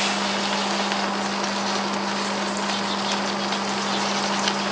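Coleman F1 gas stove burner running steadily under a mess tin of pasta: a constant hiss with a steady low hum beneath it.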